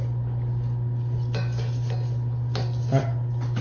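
A cockatoo's beak clicking a few times, sharp and brief, as it tastes a sunflower. A steady low hum runs underneath.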